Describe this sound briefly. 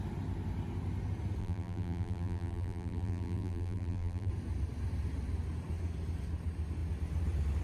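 Heavy truck's diesel engine running with a steady low drone as the truck pulls away carrying a tracked excavator on its bed.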